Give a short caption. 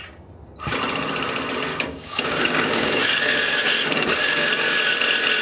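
Reciprocating saw cutting through a pickup truck's exhaust pipe. A short burst of sawing comes first.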